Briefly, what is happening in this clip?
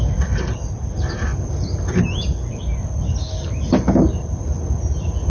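Outdoor ambience: small birds chirping a few short times.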